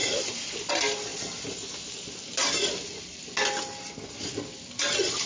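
Small boiled potatoes frying in butter in a stainless steel pan, stirred with a metal utensil. The sizzle flares up sharply about five times as the potatoes are turned, with metal scraping on the pan, and dies down between stirs.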